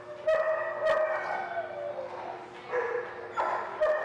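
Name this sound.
dog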